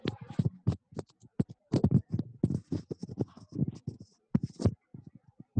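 Rapid, irregular clicking and knocking close to a microphone, heard over a video call. The clicks come in dense clusters and thin out about four and a half seconds in.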